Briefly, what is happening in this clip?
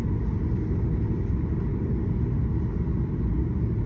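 Steady, loud cabin noise of a jet airliner, engines and rushing air heard from inside the cabin, as the plane descends on approach with its flaps extended.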